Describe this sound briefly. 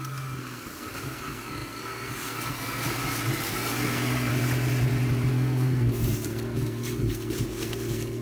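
Jeep Wrangler engine running at low speed as the Jeep crawls over a leaf-covered trail, growing louder as it comes closer.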